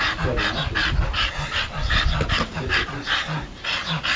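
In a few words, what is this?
dog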